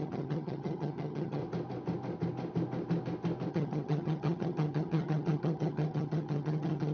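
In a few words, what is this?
embroidery machine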